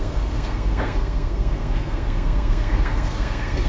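Low steady rumble with faint handling noise, then a sharp clack near the end as a knife is put down on the desk.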